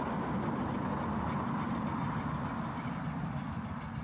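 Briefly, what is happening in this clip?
Steam locomotive No. 88, an S&DJR 7F 2-8-0, working a passenger train under steam.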